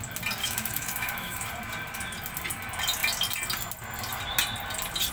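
Cooking oil heating in an aluminium frying pan over a gas flame, with irregular small crackles and pops over a steady sizzle.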